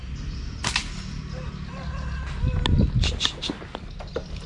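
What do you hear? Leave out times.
Slingshot fired.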